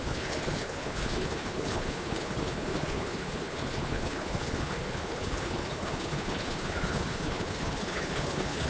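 Prawns cooking in a spiced onion gravy in a pan, sizzling and bubbling steadily with a fine crackle.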